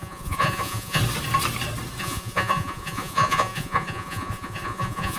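Wooden spoons scraping and stirring in irregular strokes against the bottom of a hot stainless steel pot. Leftover rinse water sizzles faintly as it dries off the heating pot.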